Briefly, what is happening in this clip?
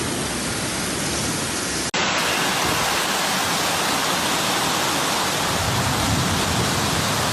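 Heavy tropical downpour: a dense, steady hiss of rain.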